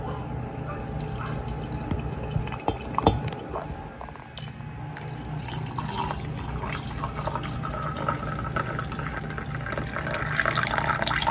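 Hot coffee poured from a drip coffee maker's glass carafe into a ceramic mug, the stream splashing and trickling as the mug fills, louder in the second half. A sharp knock near the end.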